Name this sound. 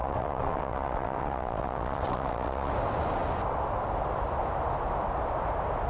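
wind noise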